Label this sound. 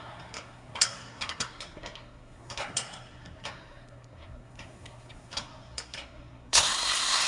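impact driver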